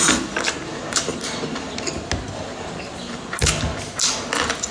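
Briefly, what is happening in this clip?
Eating by hand: fingers squishing and mixing rice and curry on a plate, with wet chewing and lip smacks. A few sharp smacks and clicks stand out.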